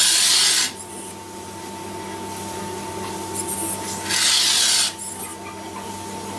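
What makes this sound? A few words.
foam spray can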